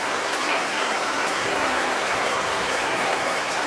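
Monsoon rain falling steadily, an even hiss without a break.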